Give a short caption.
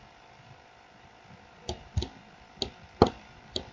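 About a dozen sharp, irregular clicks of a computer mouse and keyboard, some in quick pairs, as the 3D view is rotated and parts are moved in Blender.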